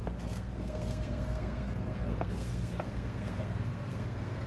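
Steady low hum of a shop interior, with a few faint clicks and a faint held tone in the first half.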